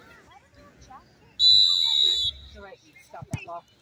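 Referee's whistle blown once in a single steady high blast of about a second, the signal for a penalty kick to be taken in a shootout. A short sharp thump follows near the end.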